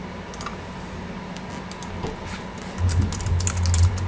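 Typing on a computer keyboard: a few scattered key clicks, then a quicker run of keystrokes near the end, with a low rumble under it.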